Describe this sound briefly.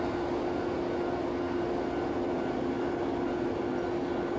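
Shinano Railway 115 series electric train standing at the platform with a steady hum.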